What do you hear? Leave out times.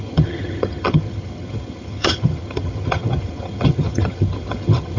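Hand screwdriver backing out the small screws of a battery clamp: irregular light clicks and ticks as the screwdriver turns and reseats.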